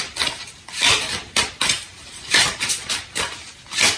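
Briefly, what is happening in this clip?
A deck of tarot cards being shuffled and handled: quiet, irregular snaps and rustles of the cards in small clusters.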